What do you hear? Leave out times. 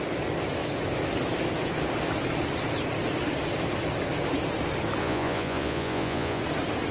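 Steady rush of a shallow rocky stream, water pouring over and between stones in small cascades.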